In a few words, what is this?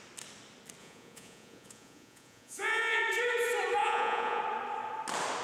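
shout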